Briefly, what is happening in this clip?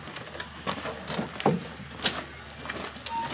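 Irregular boot footsteps knocking on a wooden boardwalk as several people walk out through swinging saloon doors, over a steady low hum.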